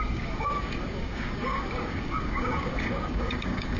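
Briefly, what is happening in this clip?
Mountain bike rolling down an asphalt lane, with a faint low rumble of tyres and wind.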